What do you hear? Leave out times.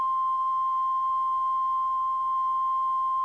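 Steady single-pitch line-up test tone at the head of a videotape transfer.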